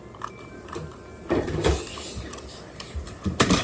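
Plastic Pachycephalosaurus toy figure being handled: faint clicks, a brief rustle about one and a half seconds in, and a louder clatter near the end as it is set down.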